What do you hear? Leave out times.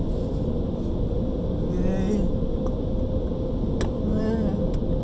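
Steady low rumble of an automatic car wash, heard from inside the car's cabin.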